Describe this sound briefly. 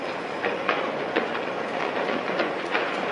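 Kobelco SK210 hydraulic excavator running steadily as it tips a bucket of soil into a dump truck's steel bed and swings back to dig.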